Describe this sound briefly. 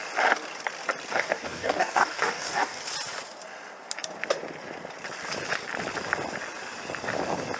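Mountain bike riding down a rocky, stony dirt trail: tyres running over dirt and loose stones, with constant clatter and rattling from the bike.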